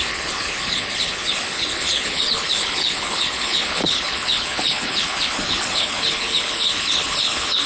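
A large flock of joper chicks in a brooder, peeping continuously: many short, high, falling cheeps overlapping several times a second. A single sharp click sounds about three and a half seconds in.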